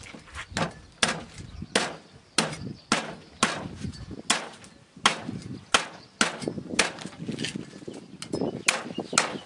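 A heavy meat cleaver chopping through a whole pig's ribs along the spine, striking down onto wooden boards. There are about twenty sharp blows, roughly two a second, coming a little faster in the second half.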